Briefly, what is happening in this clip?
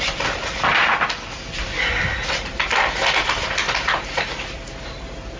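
Small clatters and rustles of food, packaging and utensils being handled on a wooden table.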